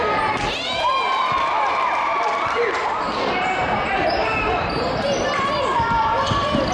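Basketball game in a gym: sneakers squeaking on the court in quick short chirps, the ball bouncing, and spectators talking and calling out.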